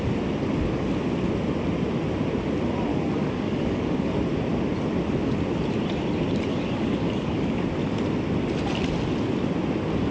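Steady rushing of river water over rapids, mixed with wind on the microphone.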